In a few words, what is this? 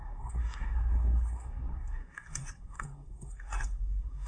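mouse and keyboard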